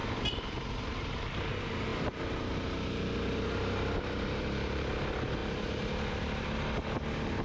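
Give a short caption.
Motor vehicle engine running steadily while on the move, its pitch drifting slightly up and down.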